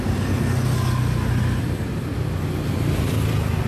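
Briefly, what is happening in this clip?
Road traffic heard from a moving vehicle on a busy city street: car and motorbike engines running with tyre noise.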